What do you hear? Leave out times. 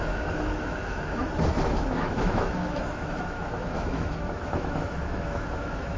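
Randen (Keifuku Electric Railroad) tram car running along the track, heard from inside the car: a steady motor hum and wheel rumble.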